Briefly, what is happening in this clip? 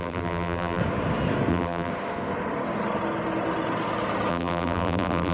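A vintage single-deck bus's diesel engine runs as the bus pulls in and passes close by, getting louder as it nears.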